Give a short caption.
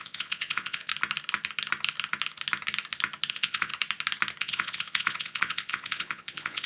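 Continuous fast typing on a Think6.5 V2 gasket-mounted mechanical keyboard with lubed and filmed Durock POM Piano Black switches, an FR4 plate and ePBT keycaps: a dense run of keystroke clicks.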